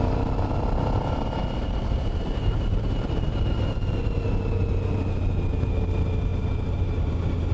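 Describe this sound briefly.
Motorcycle engine running under way.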